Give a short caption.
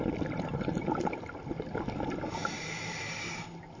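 Scuba diver breathing through a regulator underwater.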